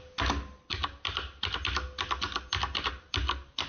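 Typing on a computer keyboard: quick, unevenly spaced keystrokes, about four or five a second.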